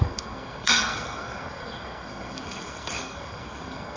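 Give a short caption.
Galvanized welded wire mesh being cut wire by wire with hand wire cutters.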